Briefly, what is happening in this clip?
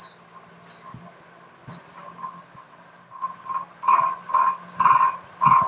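Animal calls.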